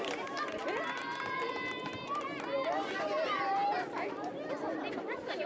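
Several high-pitched children's voices calling and shouting over one another during a youth soccer game, with no clear words.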